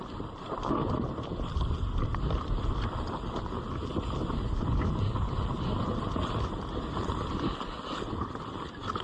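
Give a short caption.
GasGas EC 300 two-stroke enduro motorcycle running as it rides down a rough dirt trail, its engine rising and falling with the throttle.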